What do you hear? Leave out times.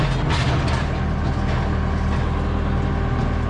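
A JCB 214SMC loader backhoe's 92 hp diesel engine running while the machine drives and works its loader. The engine note steps up and down a few times, with occasional knocks and clanks from the machine.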